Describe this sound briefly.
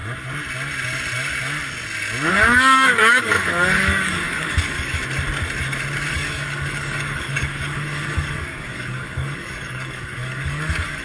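Ski-Doo Summit X snowmobile's two-stroke engine running under way on snow, holding a steady note.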